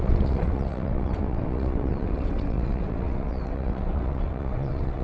walking on the small Road, Walking in the direction of the airport, Aircraft flying through, Traffic Sound
Binaural recordings, ( Proposal to turn up the volume )
Zoom H4n+ Soundman OKM II